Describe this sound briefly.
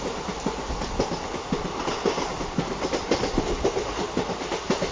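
Boat Mail Express passenger coaches running along the track, wheels clattering over the rails in a steady rush of rolling noise, heard from an open coach door.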